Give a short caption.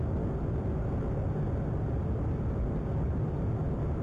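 Loud, steady roar of an Embraer regional jet's turbofan engines and airflow, heard from inside the passenger cabin during the climb after takeoff, with a steady low drone underneath.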